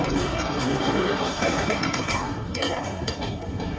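A metal teaspoon stirring tea in a china cup, clinking against the cup several times, with a brief ringing chime about two seconds in.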